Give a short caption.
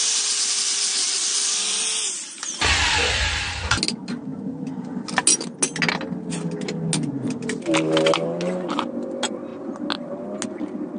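Angle grinder with a sanding disc running steadily against the flat of a knife blade, sanding its surface.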